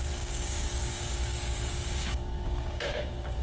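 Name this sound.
airbrush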